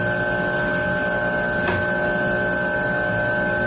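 Magnum Energy inverter, switched on and inverting, giving a steady electrical hum with a high tone running over it. One faint click about two seconds in.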